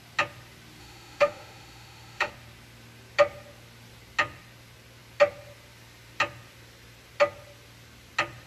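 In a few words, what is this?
clock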